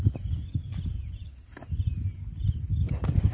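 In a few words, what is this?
insect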